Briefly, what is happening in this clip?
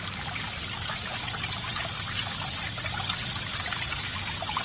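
Water from a boulder fountain welling up over the top of the rock and trickling and splashing down its face into a pool, steady and unbroken.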